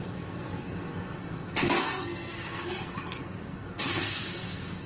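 M7 railcar toilet flushing its stainless steel bowl. There is a hiss of rushing water, a loud sudden whoosh about two seconds in, and a second burst of hiss about four seconds in that fades away.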